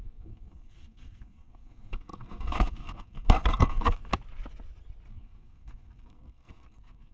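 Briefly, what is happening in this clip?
A crappie flopping inside a hard plastic fish-weighing tube while it is handled.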